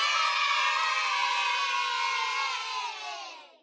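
A group of children cheering and shouting together in one sustained cry, starting suddenly and fading out near the end.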